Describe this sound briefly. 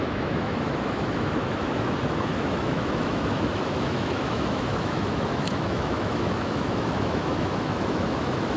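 Small mountain stream rushing over rocks and little cascades, a steady, unbroken wash of water.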